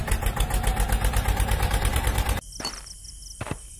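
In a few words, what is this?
rooster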